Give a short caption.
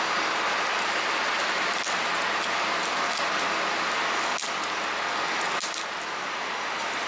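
Mantis shrimp shell being peeled apart by hand: scattered, irregular sharp crackles and snaps as the shell segments break and pull away, over a steady background hiss.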